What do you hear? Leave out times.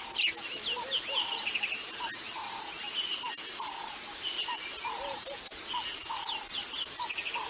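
Natural waterside ambience.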